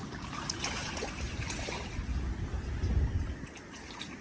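Shallow water lapping and trickling among mangrove roots, with scattered small splashes in the first couple of seconds and a low rumble a little past the middle.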